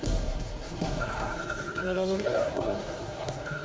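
A wrestler's body lands with a heavy thump on the wrestling mat about a quarter second in, as he is taken down from a lift. Men's voices call out over the arena's background noise.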